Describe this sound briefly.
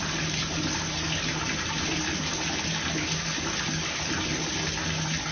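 Water jetting from an open copper tub-spout stub into a bathtub, blowing debris out of a newly installed Moen Posi-Temp shower valve.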